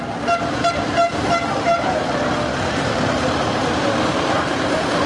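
A horn tooting in a quick run of about six short blasts, roughly three a second, over the steady running of a passing farm tractor's engine; the toots stop about two seconds in and the tractor noise carries on.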